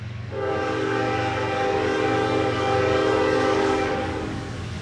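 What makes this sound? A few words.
train horn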